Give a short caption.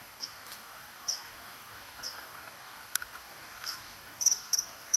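Common kingfisher calling: short, high, sharp notes, some single and some in quick runs of three or four, repeated irregularly over a steady background hiss.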